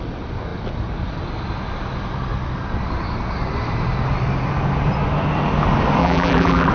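Car driving on a country road, heard from a camera mounted outside on the car: steady tyre and engine rumble with wind on the microphone, growing louder toward the end.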